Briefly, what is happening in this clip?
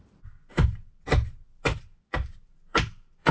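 Hatchet chopping and hewing wood.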